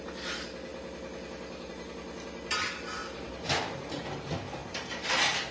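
A few short scrapes and knocks of kitchen utensils being handled around an aluminium pressure cooker, over a steady low hum.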